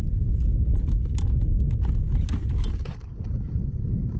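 Wind buffeting the microphone, with scattered knocks, clicks and rattles from hands working a sheepshead in a landing net on a plastic kayak. A louder scuffle comes near the end.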